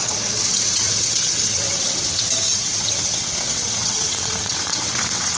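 Small puris deep-frying and puffing up in hot oil: a steady sizzle with frequent small crackles and pops.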